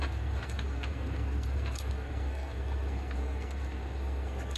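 Close-up eating sounds: chewing, mouth smacks and a few sharp clicks of fingers picking at food, over a steady low hum.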